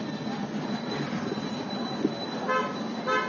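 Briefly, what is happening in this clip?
Busy road traffic heard from inside a car's cabin.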